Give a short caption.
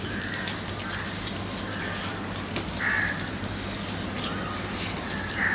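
Wet eating sounds: mouths chewing and smacking, and fingers mixing and squeezing rice and curry on steel plates, as many small irregular clicks and squelches over a steady low hum.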